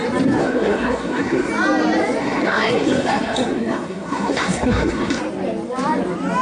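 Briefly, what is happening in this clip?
Children playing, with excited high-pitched calls over a mix of children's and adults' chatter in a large hall.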